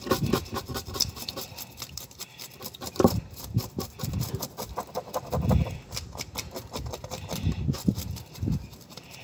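Kitchen knife scraping the scales off a small pot fish on a wooden cutting board: a rapid run of short scratchy strokes, several a second, with occasional dull knocks.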